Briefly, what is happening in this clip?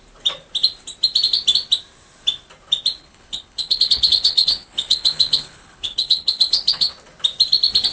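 Female European goldfinch giving its rapid 'pat-pat' call.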